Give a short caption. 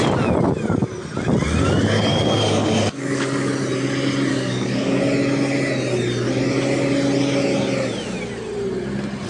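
Heavy diesel earthmoving machinery working.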